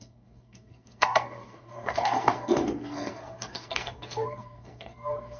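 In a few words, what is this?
dog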